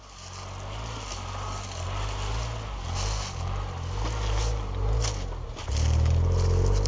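Suzuki Jimny JB23's 660 cc turbocharged three-cylinder engine running as the vehicle crawls over loose rocks, with tyres crunching and stones clicking underneath. The sound fades in at the start, and the engine gets louder about five and a half seconds in.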